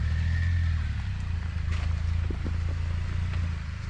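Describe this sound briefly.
Jeep Wrangler Rubicon engine running steadily at low trail speed, with scattered clatter and scrapes from the rough off-road track.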